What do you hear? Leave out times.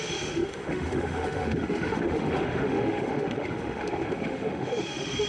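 Scuba breathing heard underwater.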